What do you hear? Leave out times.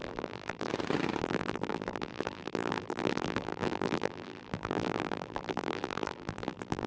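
Fireworks display: aerial shells bursting in a dense, continuous barrage of bangs, many overlapping, with no pause.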